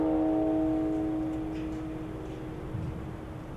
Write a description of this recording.
New Year temple bells and fireworks, beginning just before 1 January 2015. The recording was trimmed with Audacity on CentOS (Linux). No other processing was done. Max amplitude -2.2dB was preserved as-is from the recorder.